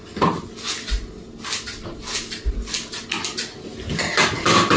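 A sheet of kitchen wrap pulled off its roll and torn off, with crinkling handling sounds, loudest near the end.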